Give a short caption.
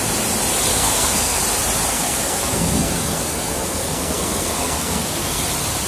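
Steady rushing noise with no distinct events, spread evenly from low to high, with a faint low hum beneath.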